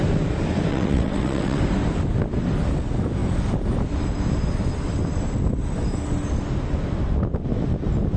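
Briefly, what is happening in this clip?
A 500 Series Shinkansen train moving slowly along the platform: a loud, steady rumble of wheels and running gear, with wind buffeting the microphone.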